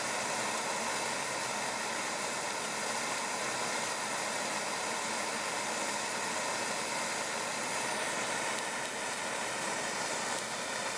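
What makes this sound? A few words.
gas torch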